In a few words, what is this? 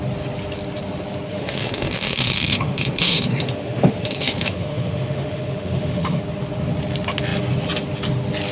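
handling noise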